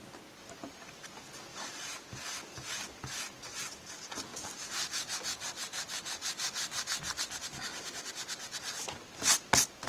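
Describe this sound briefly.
White rubber eraser rubbed quickly back and forth over pencil marks on squared notebook paper, a steady run of short scrubbing strokes.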